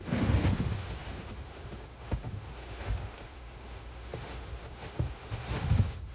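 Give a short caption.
Plastic garbage bags crinkling and rustling and cardboard boxes and plastic crates being shifted and knocked as a gloved hand rummages through a dumpster, with a low rumble of wind on the microphone.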